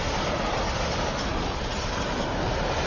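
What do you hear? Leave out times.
Freight train wagons rolling past on the rails: a steady, loud noise of steel wheels on track.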